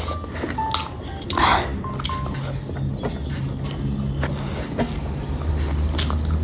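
Close-up eating sounds: chewing of rice and pork curry eaten by hand, with fingers working the rice on a metal plate and several sharp clicks, the loudest a little under one and a half seconds in.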